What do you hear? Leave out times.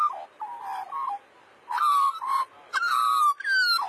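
Australian magpie carolling.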